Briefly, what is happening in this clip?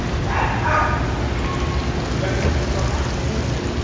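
Steady sizzle of a deep fryer's hot oil, with gloved hands squishing pork pieces through thick starch batter in a steel bowl.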